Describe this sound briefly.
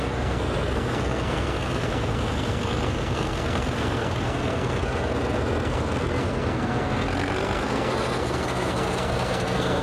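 Tractor engines running at a tractor pull: a steady low drone from tractors idling close by, mixed with the pulling tractor working under load down the track.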